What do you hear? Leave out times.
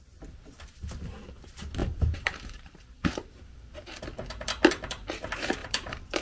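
Guinea pig pulling hay from a hay rack and chewing it, with dry hay rustling and crinkling and scattered small clicks.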